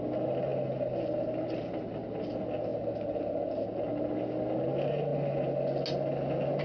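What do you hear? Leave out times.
Hand-cranked forge blower whirring steadily, its low hum drifting up and down with the cranking speed as it blows air into a coal forge fire. A few light clicks sound over it.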